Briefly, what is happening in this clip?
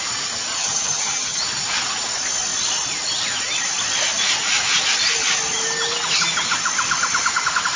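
Forest ambience: insects chirping steadily.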